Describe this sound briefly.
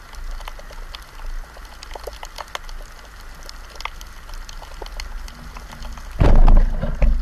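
Underwater sound: a faint hiss with scattered sharp clicks.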